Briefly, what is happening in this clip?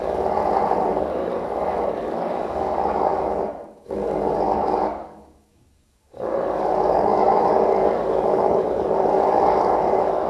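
Trumpet blown mostly as air, giving breathy, nearly unpitched tones with a faint pitch underneath.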